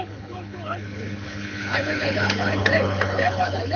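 Several voices shouting and calling out across an open pitch, more of them at once and louder from about halfway through, over a steady low hum.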